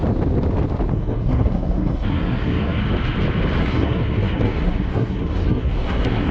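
Wind buffeting the microphone, a loud, uneven low rumble. A higher steady hiss joins about two seconds in and fades out a few seconds later.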